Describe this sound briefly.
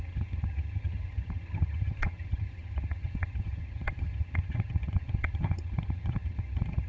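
Mountain bike rolling over a rocky dirt forest road, recorded by a GoPro mounted on the bike: a steady low rumble with frequent sharp knocks and rattles as the bike jolts over stones.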